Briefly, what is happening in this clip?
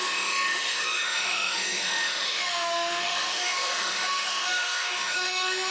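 Handheld electric power planer running steadily as it shaves a wooden beam, a high motor whine with cutter noise.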